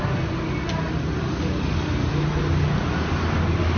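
Steady road traffic noise with a low engine hum, the hum growing a little louder about two and a half seconds in.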